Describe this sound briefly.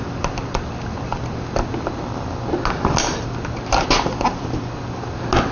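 Light, irregular metal clicks and clinks of a socket wrench on a long extension working a bolt at a motorcycle's front-end bracket.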